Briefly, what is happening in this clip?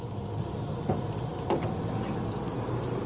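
Pork chops sizzling on hot grill grates over a steady low hum.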